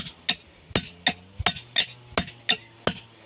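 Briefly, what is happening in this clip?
Hand hammer striking a steel chisel set in a crack in a stone slab.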